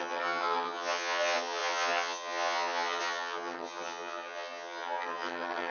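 Large outdoor crowd cheering and shouting, many voices overlapping, with high shouts rising and falling throughout.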